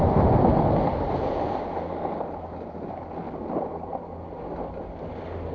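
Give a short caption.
Snowboard sliding and scraping over packed, groomed snow, with wind rushing over the camera microphone. The rumble builds to its loudest mid-run.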